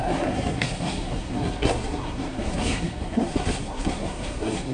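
Electric multiple-unit suburban local train running, heard from its open doorway: a steady rumble of wheels on track with irregular clacks over the rail joints.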